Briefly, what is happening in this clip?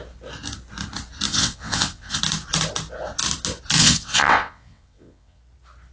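A Victorinox 8-inch chef's knife cutting through the neck of a raw butternut squash: a quick run of short cutting and scraping strokes as the blade works down through the dense flesh, growing louder.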